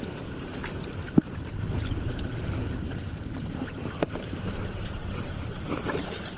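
Wind buffeting the camera microphone: a low rumble that swells about one and a half seconds in. Two sharp knocks, about one and four seconds in.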